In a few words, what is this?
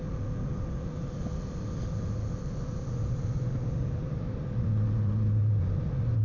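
background noise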